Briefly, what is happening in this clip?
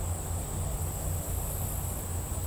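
Late-summer insect chorus, a steady high-pitched buzz with a faster pulsing trill above it, over a low steady rumble.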